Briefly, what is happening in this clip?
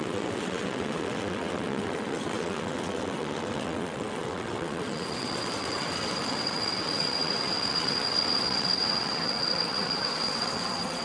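Freight train of open coal wagons rolling past behind an electric locomotive.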